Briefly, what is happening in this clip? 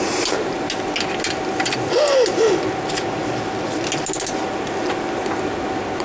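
Torque wrench and socket working the water pump bolts on the first tightening pass to 11 foot-pounds: scattered sharp clicks and metal clinks at irregular intervals.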